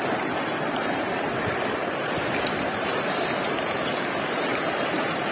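Muddy, silt-laden floodwater from a rain-swollen stream rushing down an overflowing channel: a steady rush of water.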